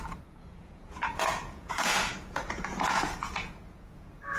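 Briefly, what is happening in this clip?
Hard plastic audio cassette cases being handled and set down one after another.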